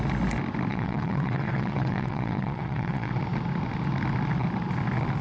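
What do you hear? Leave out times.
Steady wind noise rushing over the microphone of a camera carried while cycling into a strong wind.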